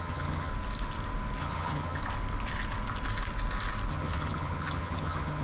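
Milk poured slowly from a mug onto a bowl of dry cereal: a faint trickle and splash with a few small ticks.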